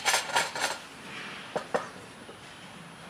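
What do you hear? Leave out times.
Dishes and glassware clinking as they are set out on a wooden table.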